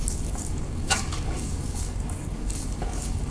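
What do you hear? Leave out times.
Fingers mixing rice and pork curry on a plate: soft wet squishing with scattered small clicks, over a steady low hum.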